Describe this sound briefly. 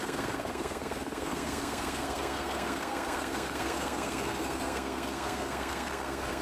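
Helicopter running on the ground: a steady, loud rotor and turbine noise.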